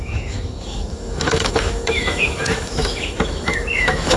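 Honeybees humming faintly in a hive as its wooden inner cover is pried up and lifted off, with a few sharp wooden clicks and knocks from about one and a half seconds in. Birds chirp faintly in the background.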